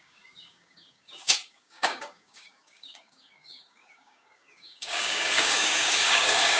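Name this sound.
power drill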